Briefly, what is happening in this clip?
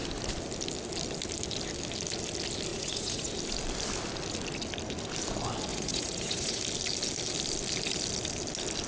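Fish cutlets frying in oil in a small pan over a camp flame: a steady sizzle with scattered pops and crackles.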